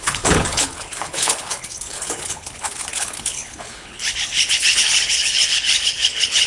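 Door handling with clicks and a thump about half a second in, then from about halfway on, magpies calling in a rapid, continuous run of repeated notes as they are put up by a dog.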